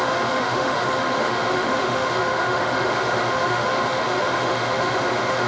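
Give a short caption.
Metal lathe running steadily with a shotgun barrel spinning in the chuck, its gear drive giving an even whine of several tones, while a boring bar is eased up to touch off inside the bore.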